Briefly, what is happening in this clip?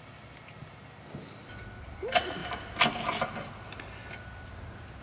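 Small steel hardware clinking as a bolt, washers and lockout plates are handled and fitted through a rear toe link mount: a few light clicks.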